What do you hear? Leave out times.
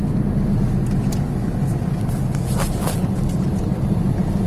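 Vehicle driving along a road: a steady low rumble of engine and road noise.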